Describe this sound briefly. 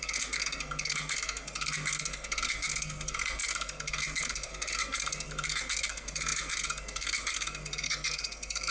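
CO2 laser engraver etching a glass bottle turning on a rotary attachment.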